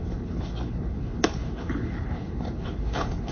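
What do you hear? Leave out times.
Pocket knife blade cutting packing tape on a small cardboard box.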